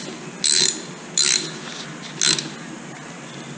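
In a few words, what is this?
ratchet wrench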